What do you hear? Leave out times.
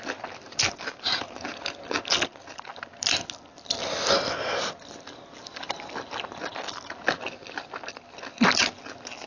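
Close-miked chewing and eating by hand.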